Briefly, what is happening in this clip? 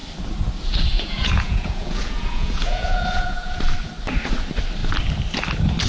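Footsteps on a stone-paved path, irregular knocks and scuffs.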